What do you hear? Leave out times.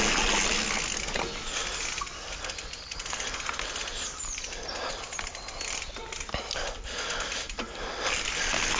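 Mountain bike ridden over a dirt forest trail: tyres rolling on packed earth, with rattles and a few sharp knocks from the bike over bumps.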